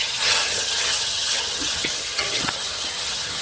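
Chopped garlic, onion and oregano sizzling in hot oil in a large aluminium pot over a wood fire, stirred with a metal ladle that clicks against the pot now and then.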